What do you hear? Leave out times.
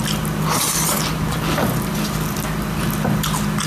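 Close-miked eating by hand from a steel plate: chewing and biting, with scattered wet smacks and short crunchy clicks. A faint steady low hum sits underneath.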